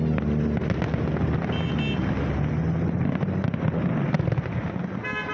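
Heavy road traffic: car engines and tyres running in a dense wash of noise. A short high beep sounds about one and a half seconds in, and a car horn blares near the end.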